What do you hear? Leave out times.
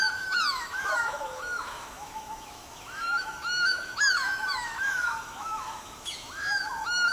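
Morning chorus of many birds calling over one another.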